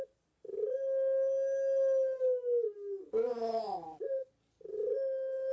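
Puter pelung turtle dove (Streptopelia risoria) cooing: a long, steady held coo that sags in pitch at its end, then a short rough call falling in pitch and a brief note. After a short pause a second long coo begins near the end.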